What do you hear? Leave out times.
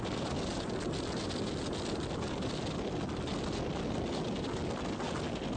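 Strong sea wind blowing across the microphone, over steady surf breaking on a rock breakwater.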